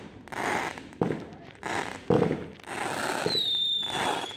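Fireworks going off in quick succession: sharp bangs about a second apart, each followed by crackling. Near the end comes a high whistle that sinks slightly in pitch.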